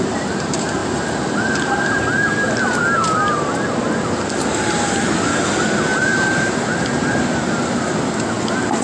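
Distant emergency-vehicle siren, mostly a fast yelp of short rising-and-falling sweeps repeating several times a second, with one slower falling wail about three seconds in, over steady outdoor background noise.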